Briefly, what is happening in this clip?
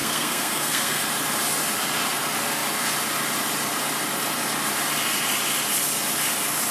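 Steel-cutting torch hissing steadily as it cuts through the bridge's steel girders, with an engine running underneath.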